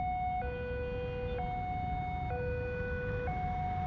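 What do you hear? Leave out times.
Railway level-crossing warning alarm sounding from a loudspeaker horn. It alternates steadily between a lower and a higher tone in a siren-like hi-lo pattern, warning that a train is coming and the barrier is down.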